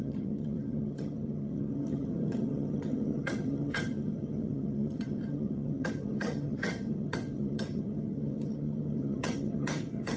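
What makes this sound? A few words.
hammer on anvil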